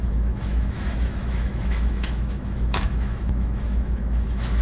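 A finger-prick lancing device clicking twice, about three-quarters of a second apart, the second click the louder, over a steady low hum.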